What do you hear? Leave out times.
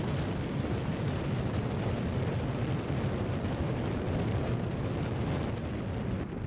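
Strong wind buffeting the microphone, a steady rumbling noise, with the sea washing against a rocky shore underneath.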